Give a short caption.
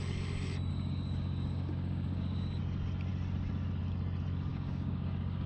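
Boat's engine running steadily with a loud, even low hum.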